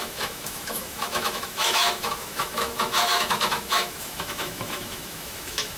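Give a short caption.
Clicks and clacks of hard plastic jig parts and knobs being handled and tightened.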